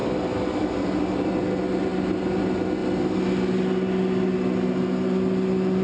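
Ingersoll-Rand SSR-EPE25U 25 hp electric rotary-screw air compressor running with a loud, steady hum.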